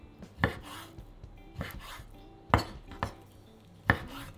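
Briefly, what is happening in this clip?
Chef's knife cutting raw chicken breast on a wooden cutting board.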